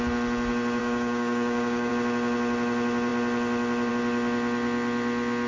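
Countertop vacuum sealer's pump running, a steady pitched hum while it draws the air out of a bag and pulls the moisture toward the machine.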